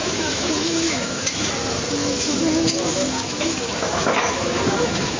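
Burger patties frying on a hot griddle: a steady sizzle, with a few sharp clicks along the way.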